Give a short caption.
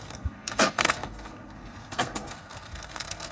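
Scattered crackling clicks and rustles.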